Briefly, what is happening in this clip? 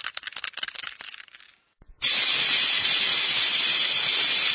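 Aerosol spray-paint can.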